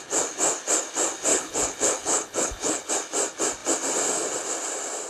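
Steam locomotive chuffing at about four puffs a second, the puffs running together into a continuous hiss of steam before cutting off suddenly near the end.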